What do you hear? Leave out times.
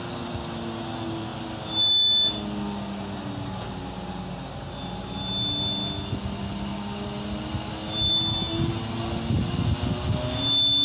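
A mobile crane's diesel engine runs steadily while hoisting a load.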